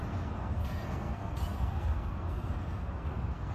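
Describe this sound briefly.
Freight train rolling past on a bridge: a steady low rumble of the cars' wheels on the rails, with a few faint brief clicks.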